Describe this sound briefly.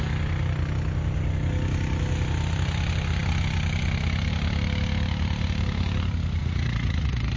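Quad bike (ATV) engine running steadily under load, its revs rising and falling a couple of times as it crawls through soft bog.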